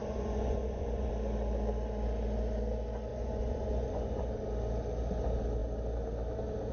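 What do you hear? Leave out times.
Diesel engine of heavy earthmoving machinery running steadily, with a strong low hum and a mid-pitched whine held at an even pitch.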